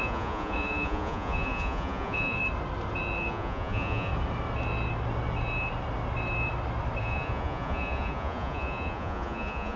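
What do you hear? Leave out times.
Forklift working close by.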